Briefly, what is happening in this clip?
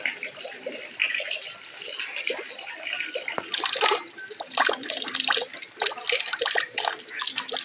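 Muscovy ducks dabbling and drinking at a water basin.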